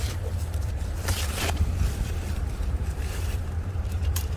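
Low steady rumble on a handheld phone's microphone, with a few short rustles of squash leaves brushing against it, about a second in and again near the end.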